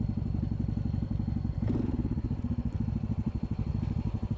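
Honda CT125's single-cylinder four-stroke engine idling at low revs with an even, rhythmic putter, the bike nearly stationary. A short louder sound breaks in about two seconds in.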